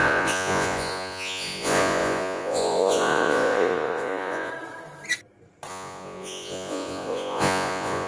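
Badminton rally in an echoing indoor hall: sharp racket strikes on the shuttlecock and players' footwork on the court, with voices calling out over it. The sound drops out almost completely for about half a second just past halfway.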